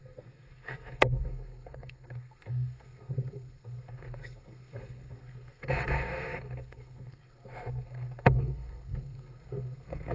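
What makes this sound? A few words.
boat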